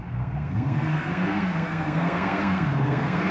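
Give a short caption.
Lada saloon rally car's engine revving hard, its pitch climbing and dropping again and again through throttle lifts and gear changes as it is driven on a slippery snow course.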